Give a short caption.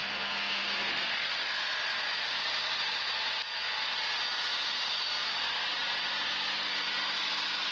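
Steady hiss of a running power tool, with a faint low hum under it.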